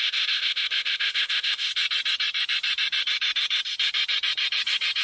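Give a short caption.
SB7 spirit box sweeping through radio frequencies.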